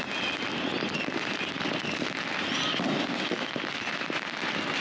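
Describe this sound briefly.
Many fireworks and firecrackers going off at once across a city: a dense, unbroken crackle of pops and bangs.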